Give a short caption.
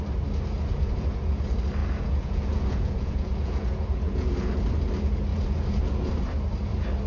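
Steady low rumble of a V/Line N class diesel locomotive running at speed, heard from the cab.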